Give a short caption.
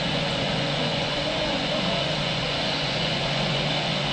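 Steady mechanical hum of a running household appliance motor, a low drone that holds even throughout.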